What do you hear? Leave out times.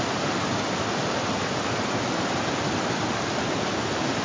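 Rushing water of a fast-flowing stream, a steady, even roar of water.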